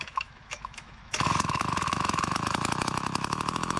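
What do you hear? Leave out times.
Old David Bradley two-stroke chainsaw, long stored and primed with fuel poured in, being pull-started.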